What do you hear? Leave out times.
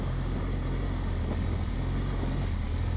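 Adventure motorcycle engine running while riding a dirt track, the engine note rising and falling with the throttle.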